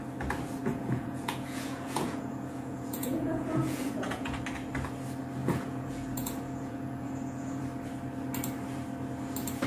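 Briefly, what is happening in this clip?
Computer keyboard keys tapped in short, irregular clicks, over a steady low hum.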